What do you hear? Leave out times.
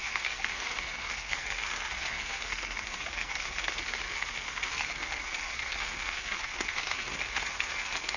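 Steady rain falling on a quilted down jacket and wet stone steps: an even hiss full of fine drop ticks.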